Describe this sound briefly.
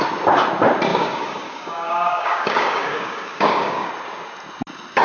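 Tennis rally.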